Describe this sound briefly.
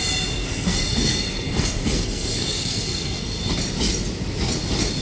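Container freight train hauled by a Class 66 diesel locomotive rolling past at low speed: a steady low rumble with wheels clicking and clattering over points and rail joints.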